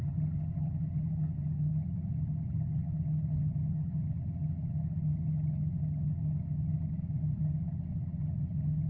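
Toyota Supra's 2JZ-GTE turbocharged inline-six idling steadily, heard close at the exhaust with a deep, even drone.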